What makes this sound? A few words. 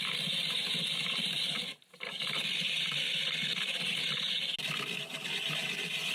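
coconut scraper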